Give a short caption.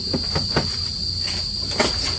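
Insects droning steadily in a high, continuous trill.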